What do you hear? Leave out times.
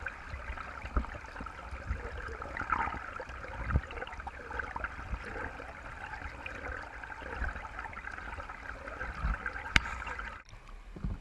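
Water running in a stream: a steady, flickering rush.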